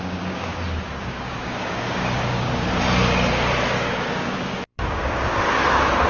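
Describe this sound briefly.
Street traffic.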